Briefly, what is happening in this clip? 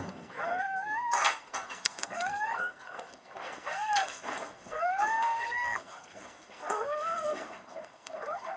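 A newborn puppy crying.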